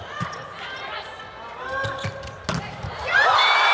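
Volleyball rally in an arena hall: light ball contacts, then one sharp smack of the ball off a block a little under three seconds in. The crowd erupts in loud cheering straight after.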